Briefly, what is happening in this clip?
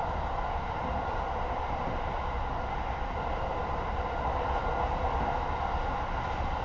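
Electric commuter train running at speed, heard from inside the car: a steady rumble and hiss of wheels on rail.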